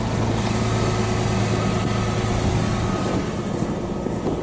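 A car engine idling: a steady, even low hum with no change in speed.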